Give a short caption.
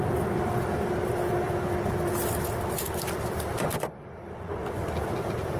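Light metallic clicking of pliers against a topwater lure's treble hooks while a largemouth bass is unhooked, over a steady low hum.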